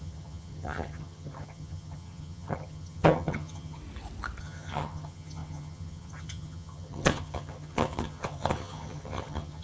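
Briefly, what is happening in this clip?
Close-mouthed chewing and crunching of crispy, chilli-coated fried macaroni snacks. Sharp crunches are scattered throughout.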